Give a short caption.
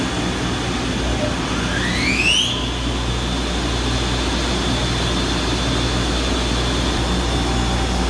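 Pump machinery running loudly and steadily, with a deep hum under a dense mechanical noise.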